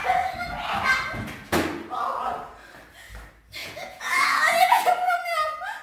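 Raised, unclear voices with one sharp thump about one and a half seconds in.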